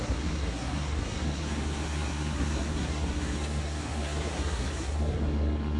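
Ferry's engines and onboard machinery running underway: a steady deep drone with a level hum over a rush of noise.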